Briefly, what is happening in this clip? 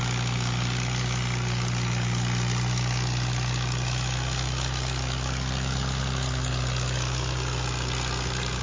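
Farmall Super H tractor's four-cylinder engine running steadily under load while pulling a weight-transfer sled.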